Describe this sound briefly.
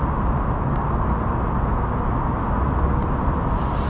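Steady low rumbling of wind buffeting the microphone.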